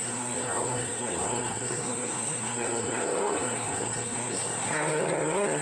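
Piston engine and propeller of a small single-engine airplane taxiing: a steady drone that grows louder about five seconds in.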